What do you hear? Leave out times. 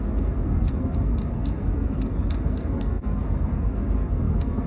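Steady low rumble of a car's engine and road noise heard inside the cabin.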